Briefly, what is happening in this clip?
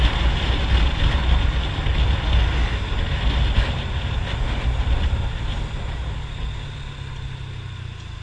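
Wind rushing over the microphone of a riding scooter, with the scooter's engine running at cruising speed underneath.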